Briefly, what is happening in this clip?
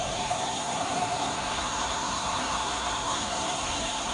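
Automatic rollover car wash running steadily, its blowers or motors making a constant rushing noise with a steady whine.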